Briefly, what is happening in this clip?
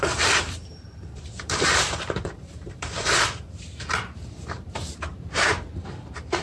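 Hands crumbling and mixing damp red sand and water paste in a plastic tub.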